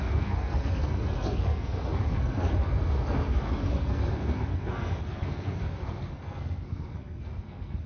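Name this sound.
freight train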